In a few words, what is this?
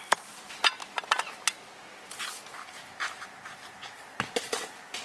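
stone pounding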